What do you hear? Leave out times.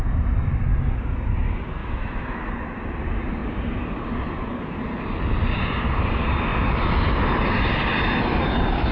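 McDonnell Douglas MD-82's two rear-mounted Pratt & Whitney JT8D turbofans on landing approach, passing close by.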